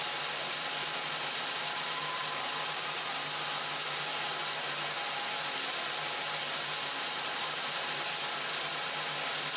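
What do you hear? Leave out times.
35mm film projection room machinery running: Cinemeccanica Vic 5 film projectors and a cakestand platter system feeding film, a loud steady mechanical whirr with a steady whine.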